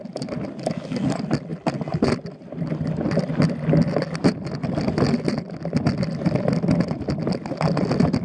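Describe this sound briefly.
Mountain bike riding down a dirt and rocky singletrack, heard from a camera mounted on the bike: tyres rolling over dirt and stones, with wind rushing on the microphone and frequent knocks and rattles as the bike hits bumps.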